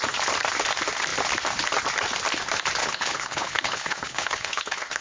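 Small audience applauding, many hand claps running together.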